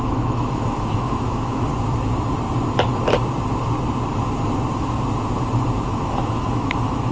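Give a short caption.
Steady low room hum, like a fan or air conditioner, with a few light clicks.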